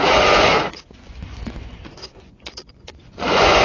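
Small twist drill cutting into a part held in a milling-machine vise, heard in two short bursts of about a second each, roughly three seconds apart, with a few faint clicks between.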